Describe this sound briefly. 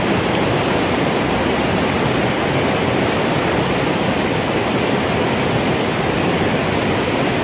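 Steady rush of water falling from a tall alpine waterfall, an even roar with no breaks.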